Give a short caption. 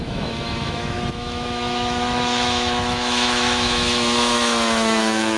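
RC aerobatic airplane's engine and propeller running in flight, one steady buzzing note.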